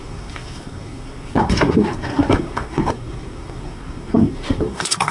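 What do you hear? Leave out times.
Hard plastic drill housing parts being handled and fitted together over a wooden workbench.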